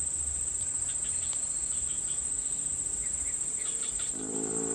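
Steady high-pitched drone of insects, such as crickets. A low steady hum comes in about four seconds in.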